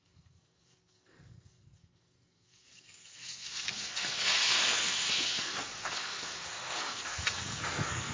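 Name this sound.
skis on snow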